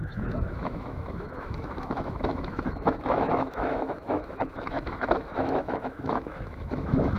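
Mountain bike riding down a rough dirt trail: steady tyre rumble with irregular rattles and clacks from the bike over bumps.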